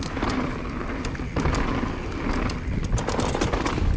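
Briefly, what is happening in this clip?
2022 Nukeproof Dissent Comp mountain bike descending a rough dirt trail: a steady low rumble of tyres rolling over dirt and rocks, with frequent sharp clatters and knocks from the bike.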